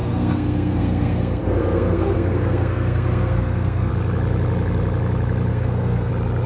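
Ram pickup truck's V8 engine idling steadily, a deep even note heard toward the dual exhaust tips. The owner reckons it at about 400 horsepower.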